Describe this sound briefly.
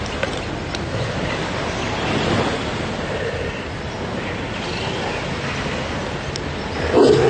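Two Great Danes growling low and steadily as they tug at a coconut together in play.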